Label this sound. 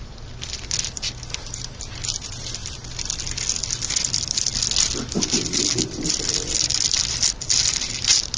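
plastic bag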